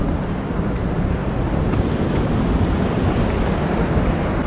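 Ocean surf washing steadily on the shore, with wind rumbling on the microphone.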